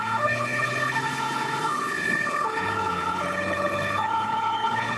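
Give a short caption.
German two-tone emergency sirens (Martinshorn) on passing fire engines, each stepping back and forth between a high and a low note, with more than one siren sounding out of step. A truck's diesel engine runs underneath.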